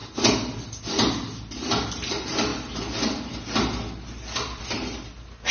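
Router plane cutting into a wooden panel in a series of short scraping strokes, about one or two a second, with a louder scrape near the end.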